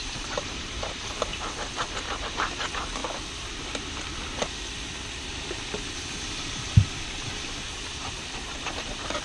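Potato fries sizzling in hot oil in a cast-iron pan on a camping stove, a steady hiss, with a wire whisk ticking against a plastic container in two bouts as beer batter is mixed. One short thump about six and a half seconds in.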